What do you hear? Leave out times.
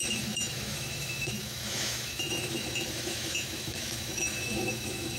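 Fingernails tapping and handling a dimpled glass beer mug on a wooden desk: quiet clicks and clinks, some with a brief glass ring.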